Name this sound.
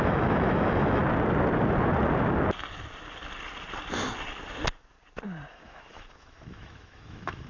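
wind noise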